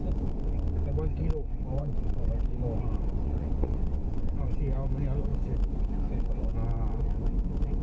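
Steady low road and engine rumble inside a taxi's cabin while cruising at expressway speed.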